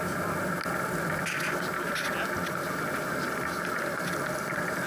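Steady riding noise of a bicycle on a wet asphalt cycle path: tyres running on the wet surface. A few sharp clicks come in the first half.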